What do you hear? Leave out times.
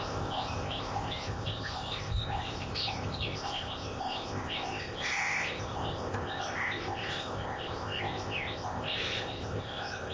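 Small birds chirping in quick, continuous twitters, with a few louder calls scattered through, over a low steady hum.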